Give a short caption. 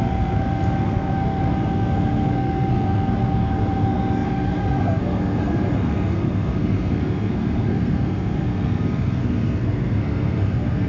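Airbus A350-900's Rolls-Royce Trent XWB turbofan engines and airflow heard inside the passenger cabin.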